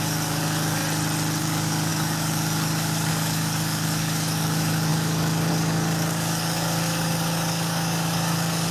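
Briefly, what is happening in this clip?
Air-cooled flat-four engine of a VW Thing running steadily while its carburetor is adjusted.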